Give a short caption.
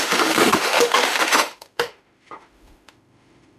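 Long latex modelling balloon rubbing and crackling against hands as it is folded and squeezed.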